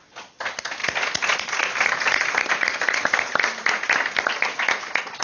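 Audience applauding, many hands clapping; it starts about half a second in and dies away near the end.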